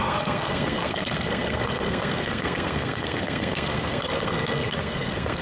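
A pot of fish soup with mussels and clams bubbling at a simmer, with many small pops and clicks over a steady hiss.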